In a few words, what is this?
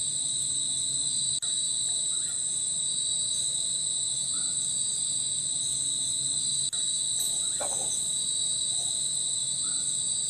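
crickets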